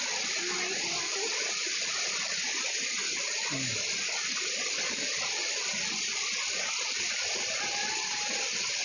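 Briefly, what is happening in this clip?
Small waterfall pouring over rocks: a loud, steady rush of falling water.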